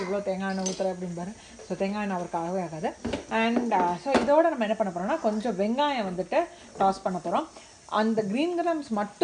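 A woman talking throughout, over a faint sizzle of cumin seeds and garlic frying in oil in a pan.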